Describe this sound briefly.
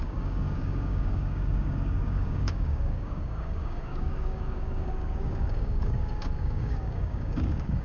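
Sailboat's inboard engine running at low speed during slow manoeuvring.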